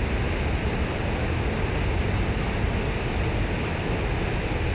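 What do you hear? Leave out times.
Concrete fountain's heavy streams of water pouring from square concrete outlets and splashing into a pool, a steady unbroken rush.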